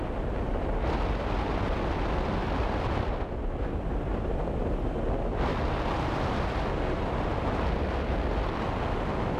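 Wind rushing over a skydiver's camera microphone during the descent: a loud, steady rush that turns duller twice, briefly near the start and for about two seconds from the middle.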